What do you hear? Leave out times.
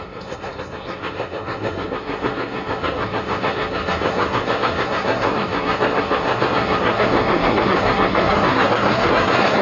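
OO-gauge model steam train running along the track towards the microphone and past it.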